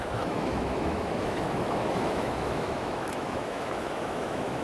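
Sea surf breaking and washing over a rocky shore: a steady rushing of waves.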